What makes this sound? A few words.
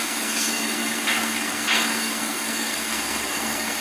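grill basket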